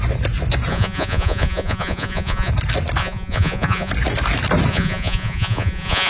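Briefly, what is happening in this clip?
Golden snub-nosed monkey chewing and tearing crisp lettuce leaves: a steady run of small crunches and crackles, with a few louder rustling bursts.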